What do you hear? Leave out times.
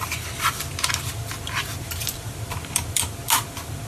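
Scattered faint clicks and ticks of a handheld tape runner laying adhesive and of paper being handled.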